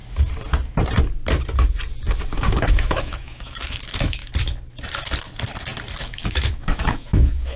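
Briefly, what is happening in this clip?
Plastic wrapping on a sports card box and a sealed card pack being torn open and crinkled by hand, in irregular crackling bursts with a few sharp snaps.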